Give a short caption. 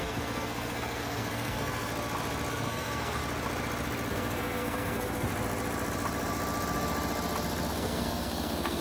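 Massey Ferguson 202 Workbull industrial tractor's engine running steadily while the tractor pushes snow with its front blade, its pitch shifting a few times.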